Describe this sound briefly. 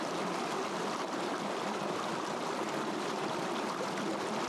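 A rocky mountain stream running over boulders in small cascades: a steady, even rush and splash of water.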